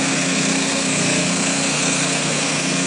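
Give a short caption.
Woodland Mills HM126 portable bandsaw mill's gasoline engine running steadily under load while the band blade cuts through a large black walnut log.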